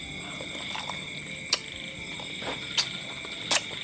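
Mouth sounds of someone sucking and smacking on a chicken bone: a few sharp wet clicks, three of them loudest, about a second apart. Under them runs a steady high trilling of night insects.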